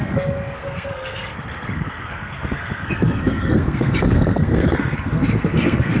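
A large flock of corvids cawing overhead, many short calls overlapping and growing denser about halfway through. The last held notes of a piano piece fade out in the first second.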